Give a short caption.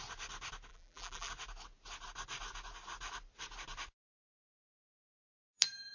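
Pencil scratching on paper as words are written, in four stretches with short breaks.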